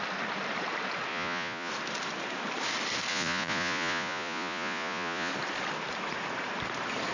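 Fast-flowing river rushing over a shallow riffle, a steady hiss of water, with a louder burst of noise lasting about a second around two and a half seconds in.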